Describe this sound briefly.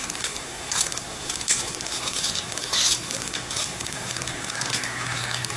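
A sheet of origami paper crinkling and rustling as hands fold and crease it, in irregular bursts with sharper crackles now and then.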